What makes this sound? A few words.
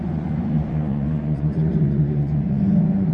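car engine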